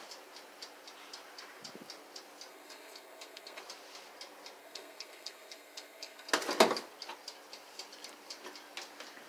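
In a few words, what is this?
ticking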